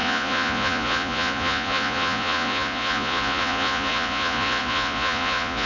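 Electric mixer grinder (mixie) motor running at full speed, blending oils in its jar. It spins up sharply at the start, runs with a steady whine and starts to wind down near the end.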